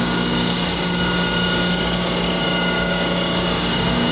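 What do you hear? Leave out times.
CNC machining center spindle running with a steady, multi-toned whine as an end mill cuts a white plastic block.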